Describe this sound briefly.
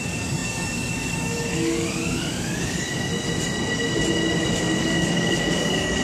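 Electric multiple-unit commuter train pulling out of the station.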